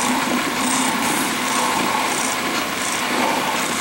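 A cat purring faintly while held and cuddled, barely above near silence, with soft breathy puffs every half second or so.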